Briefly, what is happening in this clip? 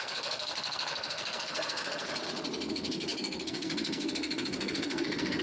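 Roundhouse Billy 16mm-scale live steam locomotive chuffing with a fast, even exhaust beat over a steady steam hiss.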